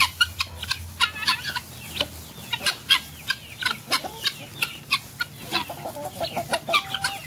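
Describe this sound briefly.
A flock of helmeted guinea fowl calling: long runs of harsh, rapid repeated notes, many overlapping, with chickens clucking among them.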